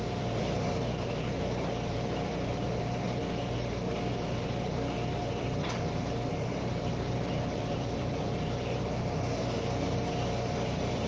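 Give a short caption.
Workshop machine running steadily with a hum.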